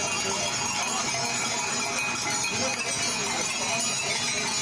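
A herd of goats going by, with goats bleating over a steady hiss of rain on the wet road.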